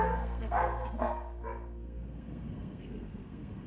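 A medium-sized tan-and-black dog giving about four short barks in quick succession in the first two seconds, then quiet outdoor background.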